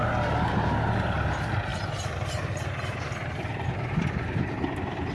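Massey Ferguson 375 tractor's diesel engine running steadily under load while it pulls a 16-disc offset disc harrow. The low engine drone drops in level about one and a half seconds in.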